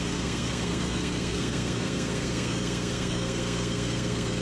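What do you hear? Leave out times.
Portable sawmill's engine running steadily.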